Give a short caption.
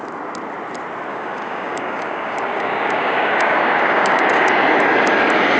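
Finnair Embraer 190 jet on final approach with landing gear down, its twin turbofan engines at approach thrust.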